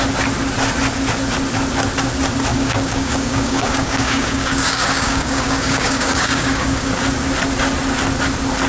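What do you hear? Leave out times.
Paper towel rubbing and scrubbing over the solder side of a circuit board, wiping degreaser off.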